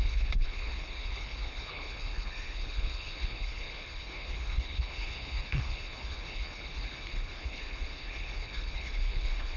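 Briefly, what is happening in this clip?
Steady rushing of a waterfall and wind rumbling on a GoPro's microphone in its housing.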